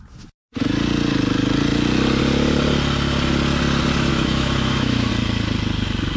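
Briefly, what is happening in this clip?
KTM 450 single-cylinder four-stroke dirt bike engine running under way, its pitch rising and falling with the throttle.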